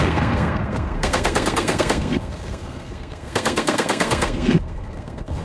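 Machine-gun fire in three rapid bursts of about a second each, over a continuous din of battle noise.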